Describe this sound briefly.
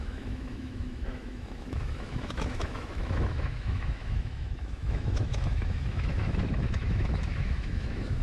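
Wind rumbling on the microphone as a Trek Session downhill mountain bike rolls fast down a dirt and gravel trail, its knobby tyres hissing on the loose surface.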